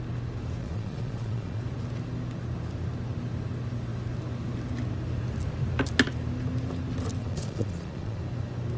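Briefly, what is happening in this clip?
A steady low hum.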